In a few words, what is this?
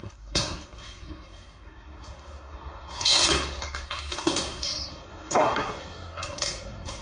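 footsteps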